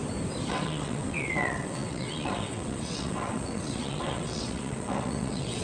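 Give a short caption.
Outdoor garden ambience: scattered short bird chirps, some sliding down in pitch, over a steady high-pitched whine.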